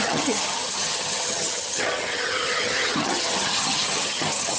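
Nilfisk vacuum cleaner running steadily: a loud rushing hiss of suction with a steady motor whine, as the floor nozzle is worked over the floor.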